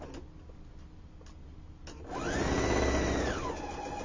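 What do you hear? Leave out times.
Electric sewing machine stitching a seam in two runs.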